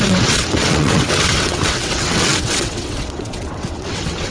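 Woven plastic sack rustling and crinkling as soil and manure are shaken out of it into a tyre planter, in several short rustles about a second apart.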